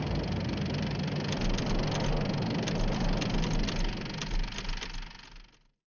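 A steady, heavy low rumble with scattered sharp crackles, fading out over the last second.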